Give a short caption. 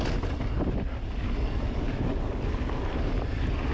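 Wind noise on the microphone and mountain bike tyres rolling over a dirt and gravel trail during a fast descent, with short knocks and rattles as the bike goes over bumps.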